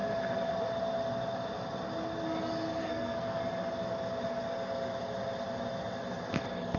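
Yellow metre-gauge works locomotive running beside the track, with a steady whine over its engine noise. Two sharp clicks come near the end.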